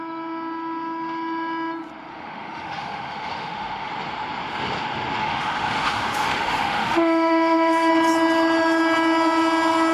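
WAP-7 electric locomotive's horn sounding twice as the express approaches at about 130 km/h. There is one held blast of almost three seconds, then a second held blast about seven seconds in, whose pitch drops as the locomotive passes. Under the horn is the growing rush of the oncoming train, which ends in the loud noise of the coaches speeding past.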